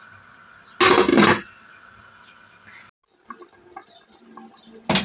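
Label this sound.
cooking pot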